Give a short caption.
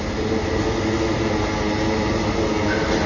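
Welding arc running in one continuous bead.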